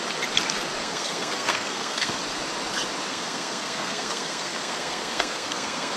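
Steady rush of flowing river water, with a few faint scattered clicks.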